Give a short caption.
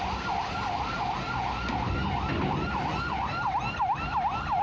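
A bus's reversing warning chirper.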